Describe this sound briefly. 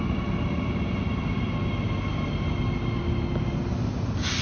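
New Intercity Fleet double-deck electric train running slowly past along a platform, with a steady rumble.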